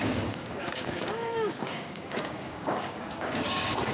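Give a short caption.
Metro ticket gate in use as a paper ticket is fed into its slot: repeated clunks and clicks of the gate and barrier.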